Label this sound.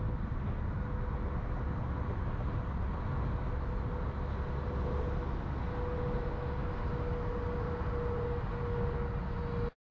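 truck engine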